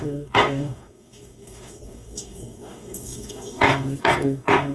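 Mug of frothed milk knocked down on a wooden counter to settle the foam: two knocks near the start and three in quick succession near the end, about half a second apart, each with a short ring.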